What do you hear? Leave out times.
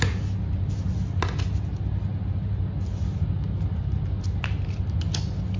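Hands squishing, stretching and pressing slime, giving scattered sticky clicks and small pops.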